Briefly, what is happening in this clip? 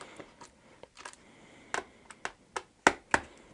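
Small irregular clicks and ticks of a screwdriver turning the captive Phillips screws that hold the battery in a Lenovo ThinkPad T14 Gen 5.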